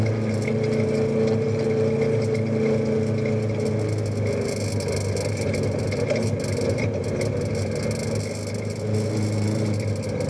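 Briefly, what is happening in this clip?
Side-by-side UTV engine running as it is driven slowly along a dirt trail, its pitch rising and falling a few times with the throttle.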